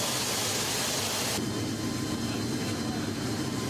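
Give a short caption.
Loud, steady cabin noise inside a C-17 Globemaster III cargo hold in flight: its four turbofan engines and the rush of air.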